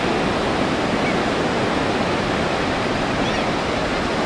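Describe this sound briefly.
Steady rush of ocean surf breaking on a sandy beach.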